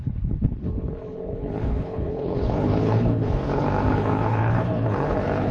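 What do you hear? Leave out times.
Honda 300EX quad's single-cylinder four-stroke engine through an FMF PowerCore 4 exhaust, approaching under throttle and getting steadily louder, its pitch rising and falling with throttle and gear changes.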